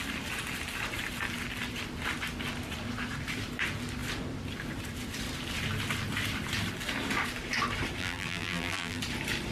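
Water pattering and splashing in a bathtub as a wet small dog is bathed, in many small irregular splashes, with one sharper tap about three and a half seconds in.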